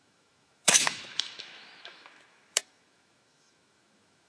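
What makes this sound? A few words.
rifle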